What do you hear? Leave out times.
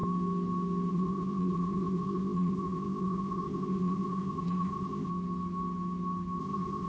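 Long sustained ringing of a metal meditation instrument: a steady low hum with a clear higher tone above it, pulsing slowly as its tones beat against each other. No fresh strike.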